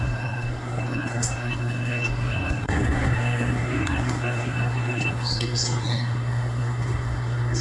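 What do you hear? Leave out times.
Small birds chirping now and then over a steady low outdoor background hum.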